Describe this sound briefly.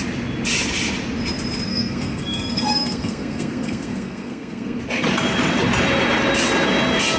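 London Underground S stock train standing at the platform with a steady hum.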